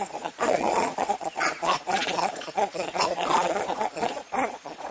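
Vervet monkeys making aggressive calls during a fight: a rapid, dense run of short, harsh calls from several animals.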